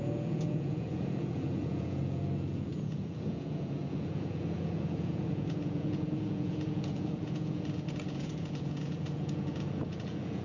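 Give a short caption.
Bus engine and drivetrain heard from inside the cabin on the move, its pitch falling as the bus slows and rising again as it picks up speed.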